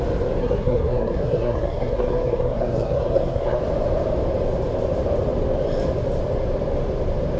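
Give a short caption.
Interior sound of an MTR SP1900 electric multiple unit pulling away: the traction motor and inverter whine rises in pitch in several parallel tones as the train accelerates.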